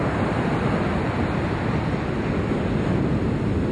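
Ocean surf washing onto a sandy beach: a steady rushing noise with no breaks.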